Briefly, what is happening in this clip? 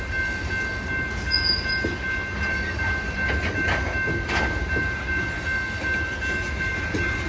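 Freight train of open-top hopper cars rolling past, its wheels on the rails making a steady low rumble, with a continuous high squeal of wheels throughout and a few brief sharper squeaks.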